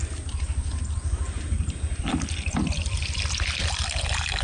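Water pouring and trickling faintly, with a few light clicks and knocks.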